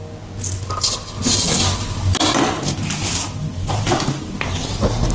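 Plastic spoon scraping and scooping coloured sand in a plastic cup, with gritty rustling of the sand. Then the sand-covered paper sheet is picked up and handled, with a few light taps.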